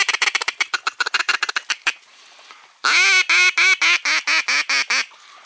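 Duck calling: a fast run of short clicking chatter, then a loud series of about nine quacks.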